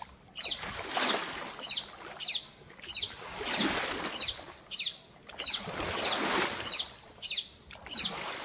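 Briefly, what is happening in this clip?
Paddle strokes from a stand-up paddle board.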